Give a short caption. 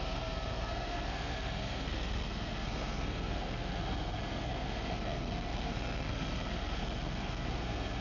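Eurocopter B4 (EC130) single-turbine helicopter in cruise flight, heard from inside the cabin. A steady turbine whine made of several high tones sits over a deep, even drone from the rotor and engine.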